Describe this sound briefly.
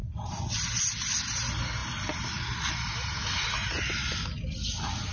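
Fix-a-Flat aerosol tyre sealant can hissing as it discharges through its hose into the tyre valve.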